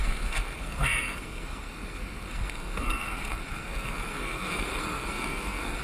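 Surf washing over shoreline rocks as a steady wash, with a few faint knocks in the first second or so.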